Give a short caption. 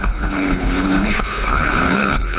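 Motocross bike engine heard from onboard, revving hard and backing off again and again as the rider accelerates, shifts gear and slows for turns.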